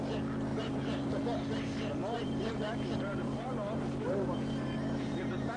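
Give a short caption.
A steady low drone or hum runs under indistinct, overlapping voices whose pitch wavers up and down, with no clear words.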